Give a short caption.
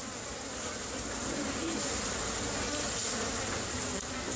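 Honeybees buzzing at the entrance hole of their nest in a wall, a dense wavering hum of many wings that grows louder.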